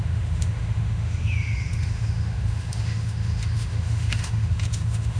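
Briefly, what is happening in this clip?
Outdoor ambience.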